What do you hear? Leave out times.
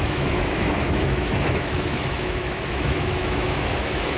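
Inside an 81-725.1 'Baltiets' metro car running at speed through the tunnel between stations.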